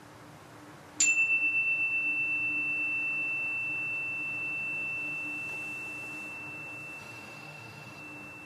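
A chime struck once, about a second in, ringing a single clear high tone that fades slowly over the following seconds. It is the chime that ends the silent relaxation pose.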